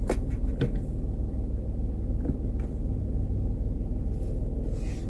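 A steady low hum in a closed car cabin, with a few faint clicks in the first second and one sharper click near the end, from the MINI's infotainment controls being operated.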